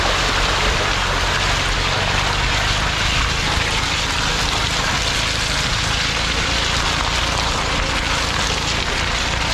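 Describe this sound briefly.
A car driving along a muddy, flooded dirt track: engine running, tyres churning through water, and wind buffeting the microphone.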